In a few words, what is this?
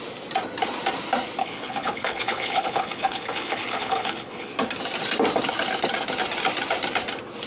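whisk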